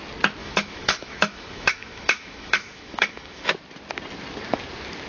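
A wooden baton striking the spine of a bushcraft knife to drive it down through a stick of dry wood, batoning it to split it. About nine sharp knocks come in quick succession, roughly three a second, then two lighter taps.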